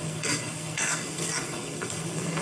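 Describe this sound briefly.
Metal ladle stirring a thick chicken gizzard, liver and potato curry in an aluminium kadai, with scattered clinks and scrapes against the pan over a low sizzle from the simmering curry.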